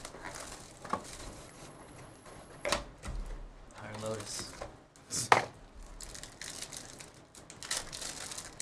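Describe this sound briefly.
Plastic trading-card pack wrappers crinkling as packs are handled and ripped open, with irregular rustling, tearing and a few sharp snaps.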